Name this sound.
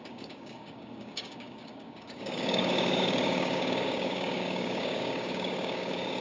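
stick shaker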